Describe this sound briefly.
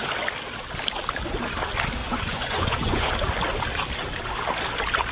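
Water splashing and lapping around a sea kayak as it is paddled, with many small splashes and drips.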